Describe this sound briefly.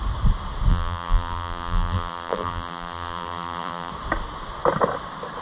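Hand hammer striking rock, breaking out mineralised quartz from a seam.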